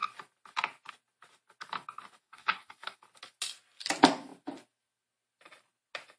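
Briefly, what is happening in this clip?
Small screwdriver working screws out of a laptop's plastic underside: irregular light clicks and scrapes.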